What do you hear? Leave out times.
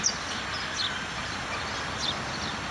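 Steady outdoor background noise, a continuous rumble and hiss, with many short high chirps scattered through it.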